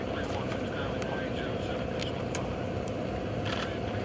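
Small World War II liaison plane's engine running low and steady as it lands, under faint voices of spectators, with a few sharp clicks.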